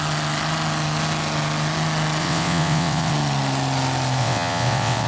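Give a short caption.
Dodge Ram's Cummins diesel inline-six held at high revs under full load, pulling a sled down a dirt track.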